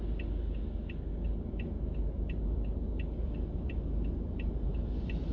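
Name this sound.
flasher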